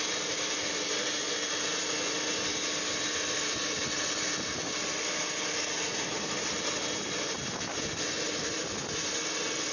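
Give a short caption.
Turbine-powered radio-controlled scale model of a CH-53 helicopter running steadily with its rotors turning: a high turbine whine holds steady over the rotor noise.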